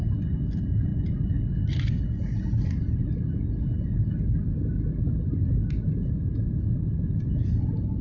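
Steady cabin rumble of a Boeing 737 MAX 8 airliner on approach, heard from a window seat over the wing: engine and airflow noise, deep and unbroken. A few faint clicks sound about one and a half and five and a half seconds in, and a faint steady tone comes in near the end.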